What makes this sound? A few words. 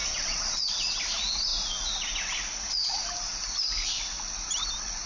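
birds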